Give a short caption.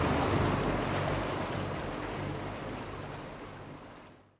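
Water rushing along a sailing catamaran's hull with wind on the microphone as the boat moves through calm water, a low steady hum beneath.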